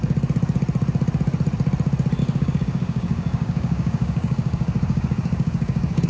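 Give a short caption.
Motorcycle engine idling steadily up close, an even fast putter.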